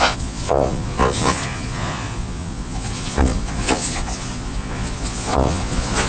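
Gloved hands working soft dough on a floured wooden table: scattered soft taps and rubbing, with three louder knocks a couple of seconds apart.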